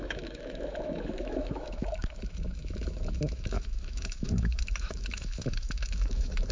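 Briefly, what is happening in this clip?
Muffled underwater water noise, heard through an underwater camera's housing as a diver swims.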